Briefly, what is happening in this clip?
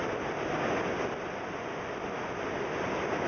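Niagara Falls thundering over its brink: a steady, unbroken roar of falling water that swells and eases slightly in loudness.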